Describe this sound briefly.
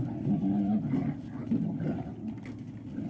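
Great Dane puppies eating from steel bowls in a raised feeder: loud, uneven chewing and gulping, with short clicks of teeth or bowls.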